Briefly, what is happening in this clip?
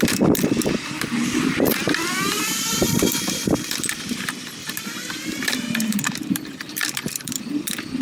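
Dry hollow plant stems being cut to length with long-handled loppers: irregular sharp snaps and clicks as the blades bite through, with loose stems clattering on the workbench.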